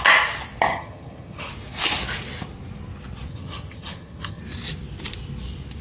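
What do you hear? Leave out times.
A long knife chopping through whole cassava roots onto a wooden cutting board.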